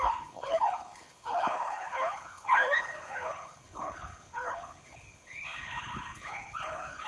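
Pack of young beagles baying and yelping in quick overlapping calls, the hounds giving tongue as they run a rabbit's trail through the brush.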